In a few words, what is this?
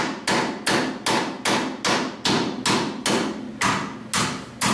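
grinder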